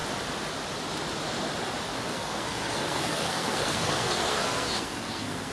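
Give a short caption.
Waves washing onto the shore.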